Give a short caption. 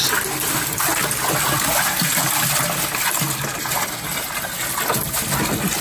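Bagged ice cubes poured into a large plastic bin of water, splashing and clattering into it, over a steady sound of running water.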